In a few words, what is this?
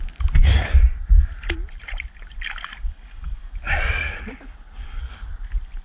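water splashing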